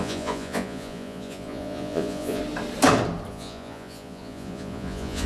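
Lift car of a Kone-modernized elevator: a few light clicks, then one loud clunk about two and a half seconds in. A low rumble sets in near the end as the car starts to travel.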